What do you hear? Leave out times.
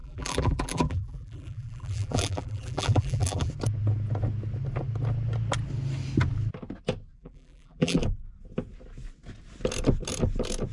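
Hand socket ratchet clicking in quick runs while loosening seat-mounting bolts, mixed with knocks of the tool against metal.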